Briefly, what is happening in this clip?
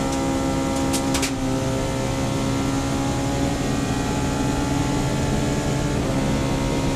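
Subaru BRZ race car's short-stroke two-litre flat-four boxer engine at speed, heard from inside the cabin: its pitch climbs slowly and steps down a few times at gear changes as the car accelerates hard.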